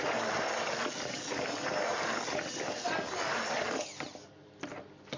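Soap batter being whisked in a bowl to mix in titanium dioxide: a continuous mechanical churning noise that stops about four seconds in.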